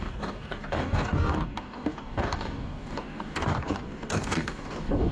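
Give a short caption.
Wooden bin-store doors being opened and handled by a gloved hand, giving a string of irregular knocks and thuds of wood over a steady low rumble.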